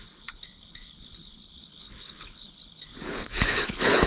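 Steady high-pitched chorus of insects, crickets by the sound of it, faint under a few small clicks. About two and a half seconds in, louder rustling and handling noise starts up close to the microphone.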